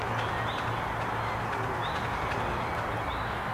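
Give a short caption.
7¼ inch gauge miniature steam locomotive hauling a passenger train, its running a steady sound with no letup, while small birds chirp repeatedly in the trees.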